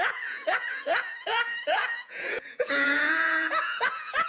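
People laughing hard in short repeated bursts, with a long, high held laugh about three seconds in.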